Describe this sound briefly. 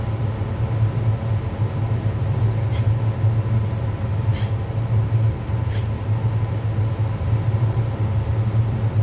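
Steady low hum of commercial kitchen machinery, with a few sharp clicks of a metal spatula against the steel griddle as pancakes are flipped.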